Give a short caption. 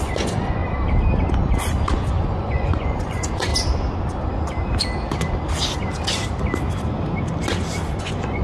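Tennis rally on a hard court.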